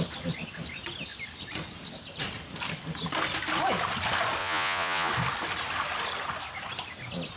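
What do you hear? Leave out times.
Water being poured out and splashing into sand.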